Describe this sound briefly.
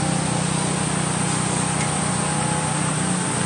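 An engine running steadily, with a constant high-pitched hiss over it. After a brief dropout it gives way to a louder engine sound whose pitch rises and falls.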